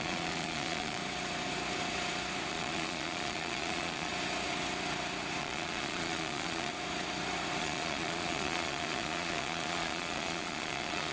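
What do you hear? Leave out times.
Fire engines running at idle: a steady, unbroken engine drone with a constant hum on top.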